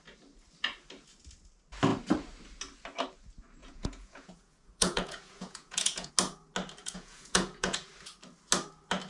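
Bicycle cockpit parts being handled and fitted by hand: irregular small clicks, taps and light knocks, a few at first and a busier run from about halfway through.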